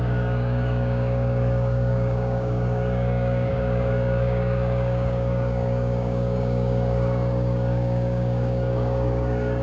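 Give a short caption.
An engine running at a steady, unchanging speed: a constant hum with no revving.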